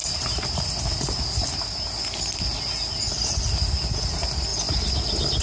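Goats foraging in dry undergrowth: scattered clicks and rustles from hooves, twigs and leaves, over a steady high-pitched whine.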